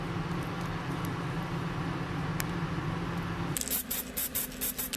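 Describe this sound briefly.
Paint stripper fizzing as it foams and lifts old paint off a diecast model car body, a quiet hiss. This is set between stretches of a steady low machine hum.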